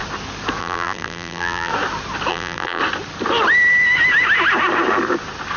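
A restless horse whinnying. Scattered knocks and short calls lead up to one long, loud neigh with a wavering pitch, starting just under three and a half seconds in.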